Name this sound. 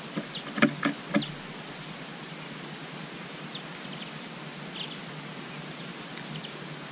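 knocks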